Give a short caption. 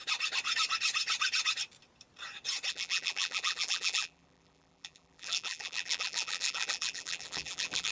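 A small turned metal part is rubbed back and forth across a flat hand file to take off the thin burr left by parting it off on the lathe.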